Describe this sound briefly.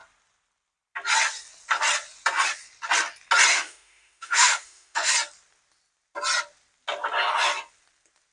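Spatula scraping and chopping on the steel cooktop of a Blackstone griddle, scrambling eggs.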